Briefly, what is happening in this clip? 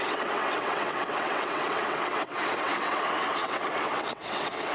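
Wind rushing and buffeting over the microphone of a camera held out of a moving car's window, over the car's road noise.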